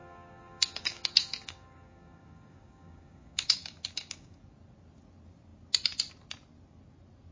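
Jacob's ladder toy's blocks clacking against each other as they tumble down their ribbon hinges: three quick runs of clicks, a couple of seconds apart, each time the top block is flipped.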